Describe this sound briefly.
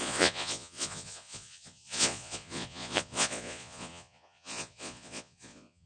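Handling noise from the phone camera being moved around and wedged in place in the engine bay.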